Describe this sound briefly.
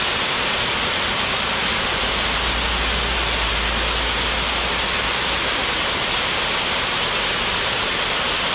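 Steady rushing of water falling over a small waterfall, an even hiss with no break.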